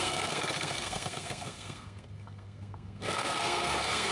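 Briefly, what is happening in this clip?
Skil 400 W electric jigsaw cutting across a wooden board.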